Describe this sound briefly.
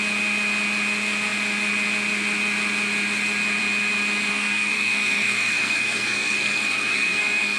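Countertop blender with a glass jar blending a shake: two short pulses that spin up and down.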